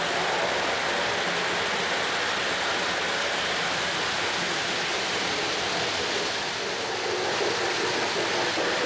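O-gauge three-rail model trains running past close by: a steady rushing noise of metal wheels rolling on the track, with several trains passing at once.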